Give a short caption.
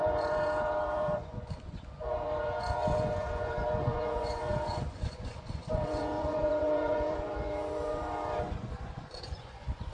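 CSX locomotive's multi-chime air horn sounding the grade-crossing signal.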